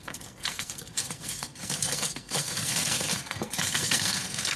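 Stainless steel kitchen utensils clattering and clinking against each other and a wire utensil caddy as a hand rummages through them for a whisk, a busy run of rapid metallic clinks.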